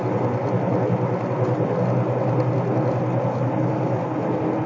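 Semi truck's diesel engine and road noise heard from inside the cab while driving on the highway: a steady low drone.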